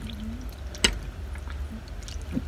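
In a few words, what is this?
fork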